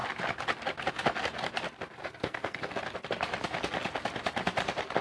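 Plastic bottle of liquid soap shaken hard by hand: a fast, continuous clatter of liquid sloshing and the bottle knocking, as the soap is whipped into foam.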